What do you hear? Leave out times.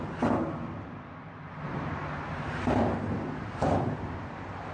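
Cars and trucks crossing a bridge deck expansion joint, heard from beneath the deck.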